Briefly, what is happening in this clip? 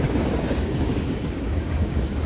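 Freight train cars rolling past at speed: a steady low rumble with wheels clicking over the rail joints.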